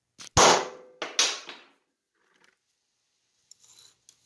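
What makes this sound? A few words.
center punch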